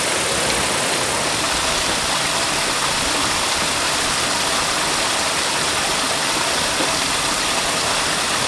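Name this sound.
ambience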